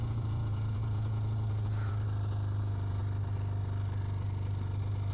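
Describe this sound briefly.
2004 Polaris RMK 800 snowmobile's two-stroke twin running under way, its pitch rising and falling with the throttle.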